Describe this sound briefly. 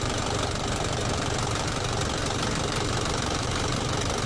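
Toyota Dyna diesel engine idling with a knocking diesel clatter while its inline injection pump is being adjusted.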